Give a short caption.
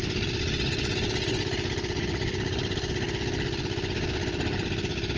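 Small engine of a motorized outrigger fishing boat running steadily at trolling speed, with water splashing off the hull and outriggers and wind across the microphone.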